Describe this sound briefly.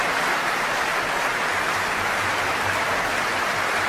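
A short near-silent pause.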